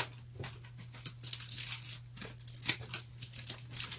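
Scrapbooking paper and supplies being handled: light crinkling and rustling with scattered small clicks, over a faint steady low hum.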